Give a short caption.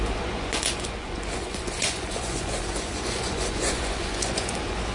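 Taped cardboard parcel being torn open by hand.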